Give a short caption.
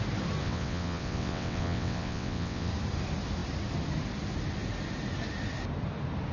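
Car-wash bay with a car creeping in: a steady low rumble of the car and wash machinery.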